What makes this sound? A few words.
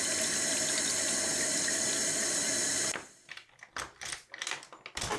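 water tap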